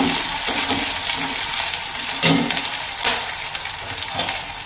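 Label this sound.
frying pan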